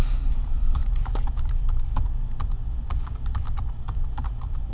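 Typing on a computer keyboard: irregular keystroke clicks as a web address is typed, over a steady low hum.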